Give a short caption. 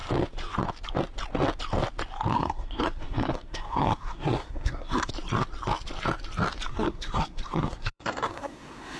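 Hard ice being bitten and crunched in the mouth at close range.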